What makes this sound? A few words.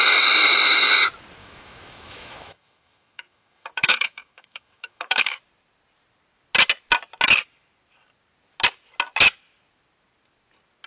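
rattling antlers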